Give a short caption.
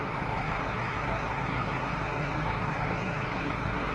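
A few light clicks.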